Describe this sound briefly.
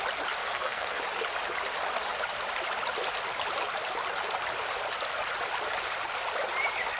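Steady rushing of flowing water.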